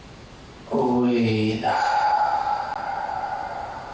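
A man's voice chanting a drawn-out low note for about a second, followed by a higher held tone that fades away over the next two seconds.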